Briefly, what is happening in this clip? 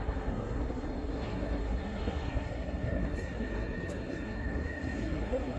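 Helicopter flying overhead: a steady engine and rotor drone with a thin, steady high whine, over the chatter of people nearby.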